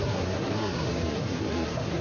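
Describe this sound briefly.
Double-stack intermodal freight train's well cars rolling past, a steady rumble of steel wheels on rail with clickety-clack over the rail joints.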